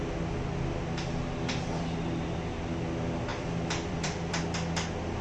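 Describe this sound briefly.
Chalk writing on a chalkboard.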